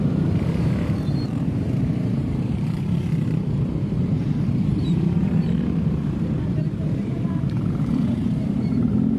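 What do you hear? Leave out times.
Many motorcycles running together in a dense pack, a continuous low engine rumble with engine notes rising and falling as riders work the throttle, heard from among the moving bikes.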